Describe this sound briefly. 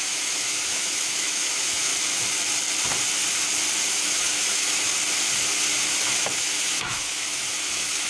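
Lamb ribs sizzling on a hot electric grill, a steady hiss, with a few light clicks now and then.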